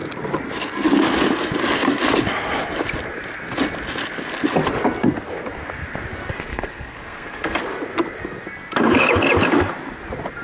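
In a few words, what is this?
moped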